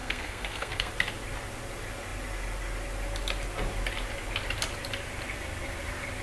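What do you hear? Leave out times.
Scattered, irregular computer keyboard key clicks over a low steady hum.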